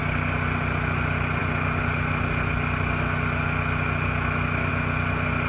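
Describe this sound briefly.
Honda EU2000i and EU1000i inverter generators, single-cylinder four-stroke engines, running together in parallel with eco throttle on, carrying the load of a 13,500 BTU rooftop air conditioner.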